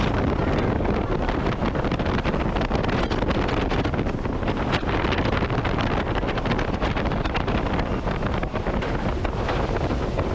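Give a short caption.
Jet boat speeding along a river: loud, steady wind buffeting the microphone over the rush of water and the boat's running engine.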